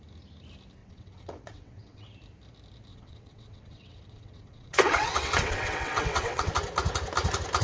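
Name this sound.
mower engine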